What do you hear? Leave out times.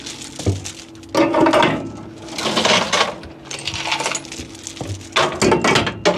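Steel chains clanking and rattling against metal as they are hung on a flatbed truck's headache rack, in several bursts of metallic clinks.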